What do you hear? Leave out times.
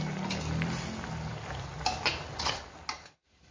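A metal ladle stirring chicken afritada simmering in a wok, with sharp clinks against the pan. After a sudden cut, stir-fried vegetables sizzle in the wok as a spatula turns them.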